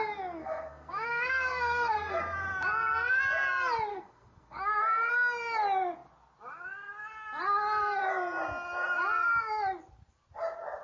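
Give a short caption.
Domestic cat caterwauling.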